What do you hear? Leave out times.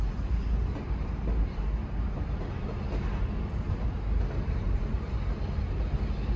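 Freight train of covered hopper cars rolling past at a grade crossing: a steady low rumble of wheels on rail.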